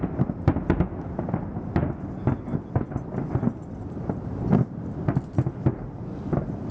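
Aerial firework shells bursting in rapid succession, a dense series of sharp bangs over a continuous rolling rumble.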